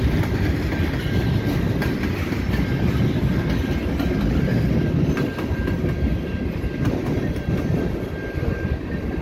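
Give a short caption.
Freight train cars rolling past at close range: a steady, loud rumble of steel wheels on the rails with scattered clacks.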